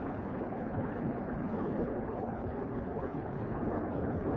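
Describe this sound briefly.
Jet roar of a Mitsubishi F-2 fighter's single General Electric F110 turbofan as the aircraft climbs away after takeoff, a dense steady roar that grows slowly louder.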